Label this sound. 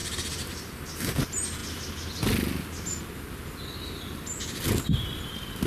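jay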